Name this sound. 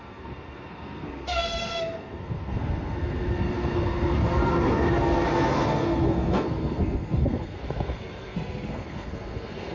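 passenger train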